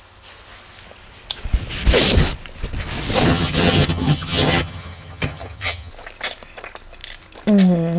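A mouthful of fettuccine strands slurped off a fork, a loud wet sucking that starts about two seconds in and lasts about three seconds, followed by soft chewing clicks. Near the end, a wavering hummed "mmm" of enjoyment.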